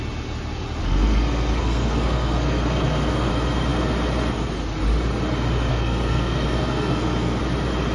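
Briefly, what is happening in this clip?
Truck-mounted concrete boom pump's engine and hydraulics running steadily as the boom unfolds and extends.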